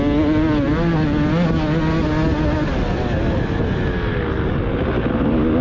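A 300cc two-stroke motocross bike's engine running hard under the rider, its pitch shifting up and down with the throttle. The engine note weakens about three seconds in and comes back strongly near the end, with wind noise on the helmet-mounted microphone.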